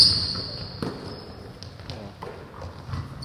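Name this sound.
ball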